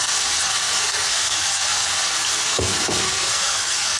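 Rainbow carrots sizzling steadily in a hot pan with a just-added honey and apple cider vinegar glaze, with two sharp knocks close together about two and a half seconds in.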